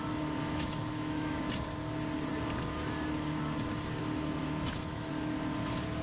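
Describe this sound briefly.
Rinker Fiesta Vee cabin cruiser's engine running steadily underway, a loud, even drone with a few fixed tones over a rush of wind and water noise.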